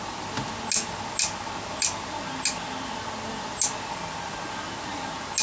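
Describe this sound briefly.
A portable appliance (PAT) tester clicking as it runs through its earth and insulation tests.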